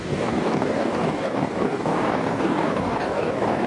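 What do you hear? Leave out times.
Wind rushing over the microphone on a moving motorcycle, with the motorcycles' engines running underneath.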